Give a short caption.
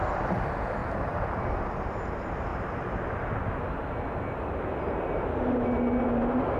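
Boeing 747-400F freighter's jet engines.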